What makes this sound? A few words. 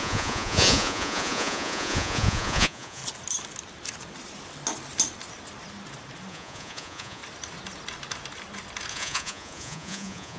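hand tools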